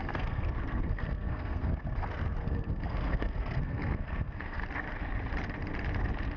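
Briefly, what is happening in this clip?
Mountain bike riding down a rocky dirt trail, heard from a camera on the handlebars: wind buffeting the microphone over tyres crunching on gravel and the bike rattling and knocking over stones.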